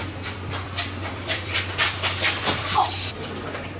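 Rapid panting breaths over a low steady hum, with a brief whine about three seconds in.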